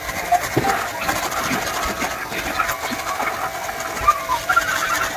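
Corded electric hair clippers running with a faint steady hum as they trim the neckline, with a few light knocks as the clippers are handled. Birds call in the background, chirping briefly for a second or two about two-thirds of the way through.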